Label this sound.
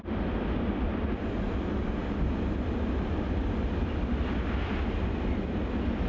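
freight train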